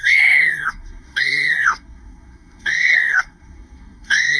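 Young kitten mewing four times, about once every second and a half, each a short high-pitched mew that rises and then falls in pitch.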